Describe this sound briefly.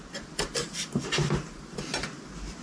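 Scattered light clicks and taps of small parts and hand tools being handled in an open airsoft gearbox, some of them in quick pairs.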